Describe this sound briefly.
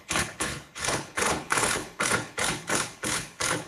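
Cordless drill boring a spade bit down through a kitchen worktop.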